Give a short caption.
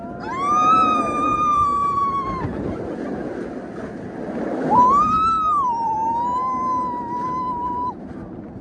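Riders screaming on a moving steel roller coaster.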